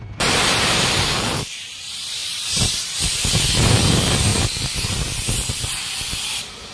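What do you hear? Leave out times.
Compressed air hissing loudly from an air-hose chuck pressed onto an inner tube's valve stem, inflating the tube.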